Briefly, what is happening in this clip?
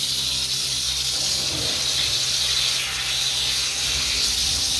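Garden hose running, its water spraying onto a small dog being rinsed.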